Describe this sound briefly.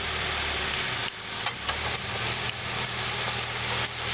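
Suzuki Samurai's four-cylinder engine running at low revs as the truck crawls over rough trail, with a couple of sharp knocks. The sound breaks off and picks up again abruptly several times.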